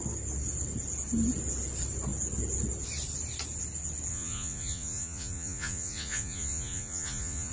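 Insects trilling steadily at a high pitch, with a few sharp ticks, the loudest nearly three and a half seconds in.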